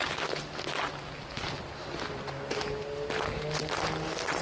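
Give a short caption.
Footsteps crunching on a dry dirt trail, with many short scuffs and crackles of feet on dry ground and brush. Under them a low hum glides up and down in pitch several times.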